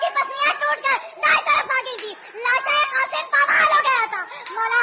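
A woman's high-pitched voice speaking without pause, with only brief breaks between phrases.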